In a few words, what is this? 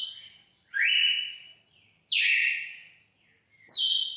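cardinal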